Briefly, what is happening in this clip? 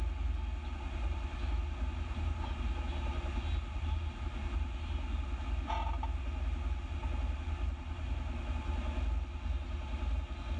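Vehicle engine running with a steady low rumble.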